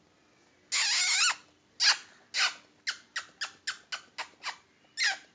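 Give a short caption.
A small animal squealing.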